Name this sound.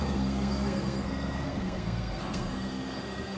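vacuum cleaner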